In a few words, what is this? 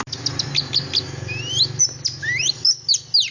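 shrike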